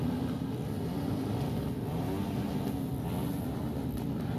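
A pack of motocross motorcycle engines running together at the starting line, a steady blended drone with riders blipping the throttles so the pitch rises and falls.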